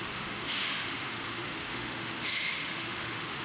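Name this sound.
factory machinery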